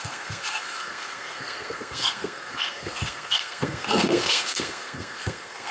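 Toy poodle puppy tugging at a rope toy: faint scuffling and rustling of paws and rope on a soft blanket, with a louder flurry of scrabbling about four seconds in.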